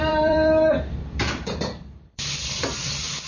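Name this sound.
frying food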